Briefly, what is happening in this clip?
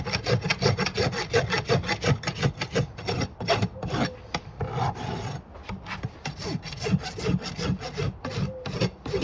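Farrier's rasp scraping over a horse's hoof wall in rapid repeated strokes, smoothing and finishing the hoof around the newly nailed shoe and its clinches.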